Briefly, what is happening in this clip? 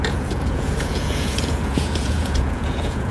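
Steady city road traffic noise.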